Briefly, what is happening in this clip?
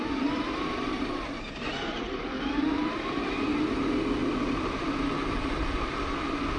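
RC4WD Desert Runner 1/10 scale RC truck's motor and drivetrain running hard, the pitch rising and falling again and again with the throttle.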